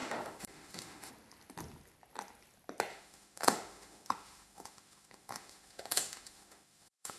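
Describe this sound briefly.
German Shepherd gnawing on a chew stick: quiet, irregular crunches and clicks of its teeth on the hard chew.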